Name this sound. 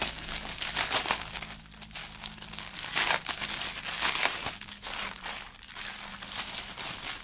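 plastic packaging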